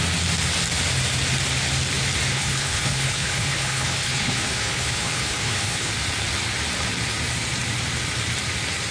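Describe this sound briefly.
Ground venison sizzling loudly in a hot cast iron dutch oven as it goes into the pot and is stirred with a wooden spatula, with a few faint scrapes.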